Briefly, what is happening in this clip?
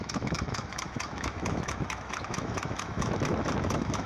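Car engine and road noise from a car driving alongside a trotting harness horse.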